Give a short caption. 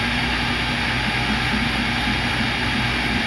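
CNC router spindle running at high speed while drilling holes in a copper-clad circuit board, along with the dust extraction on its head, a steady whine over a constant rush of noise.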